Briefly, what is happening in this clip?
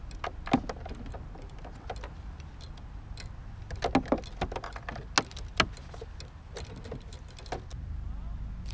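A large bowfin being fought and landed beside a kayak: water splashing and sloshing against the hull over a steady low rumble, broken by a handful of sharp knocks and rattles.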